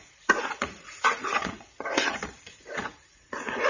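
Metal spoon scraping and clinking against a metal pan while small fish in oil and chilli masala are turned, in several short strokes with sharp clicks.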